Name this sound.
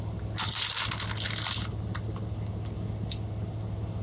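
rustling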